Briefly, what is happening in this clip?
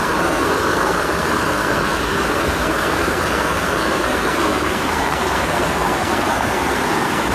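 Muddy floodwater, swollen by heavy rain, rushing over a small concrete weir and through the gaps between its pillars.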